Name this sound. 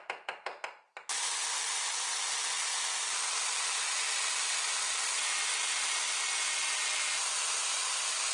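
drill press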